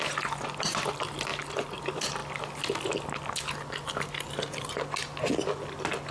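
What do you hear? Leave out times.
Close-miked eating of saucy noodles with squid.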